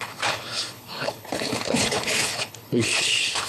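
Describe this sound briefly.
Hot Wheels blister packs, plastic bubbles on card backs, being handled against a cardboard box, giving a handful of short sharp clicks and knocks with rustling between them.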